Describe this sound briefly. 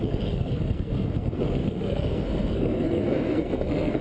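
Steady wind rumble on the microphone of a camera moving fast down a groomed ski run, mixed with the hiss of sliding over packed snow.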